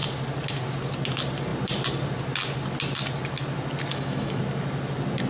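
Sharp little clicks and ticks of a headlamp switch's plastic and metal parts handled in the fingers as it is unscrewed and taken apart: about a dozen over the first four seconds, fewer after. A steady low hum runs underneath.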